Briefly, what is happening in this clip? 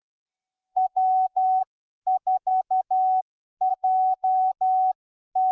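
Morse code sent as a single steady mid-pitched tone, keyed on and off in short and long elements, with longer pauses between groups.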